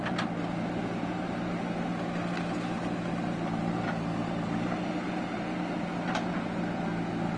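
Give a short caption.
JCB 3DX Super backhoe loader's diesel engine running steadily while the backhoe arm digs and swings, with a few sharp knocks from the digging.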